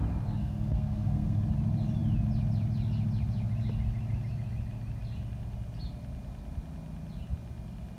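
A motor vehicle's low engine rumble that swells about one and a half to two and a half seconds in, then slowly fades. Birds chirp short calls over it.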